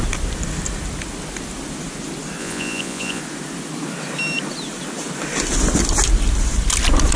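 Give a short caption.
Irregular splashes and water sloshing as a hooked pike is fought at the surface beside a float tube and steered toward a landing net in the water, with several louder bursts of splashing.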